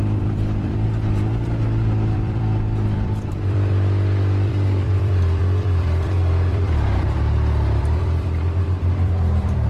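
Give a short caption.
Off-road vehicle engine running steadily under way, its pitch dipping and climbing back a few times as the throttle changes.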